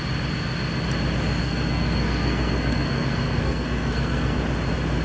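TEP60 passenger diesel locomotive's 16-cylinder two-stroke diesel engine running steadily as it hauls its train, with the rumble of the coaches on the track. A thin, steady high whine runs under it.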